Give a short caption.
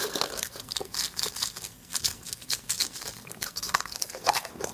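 Close-miked crunching and chewing of cola-flavoured candy: a steady run of crisp bites and mouth crunches.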